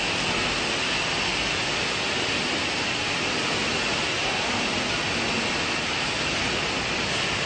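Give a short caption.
Steady running noise of an ice pop filling and sealing line: an even mechanical din with a thin, steady high whine over it.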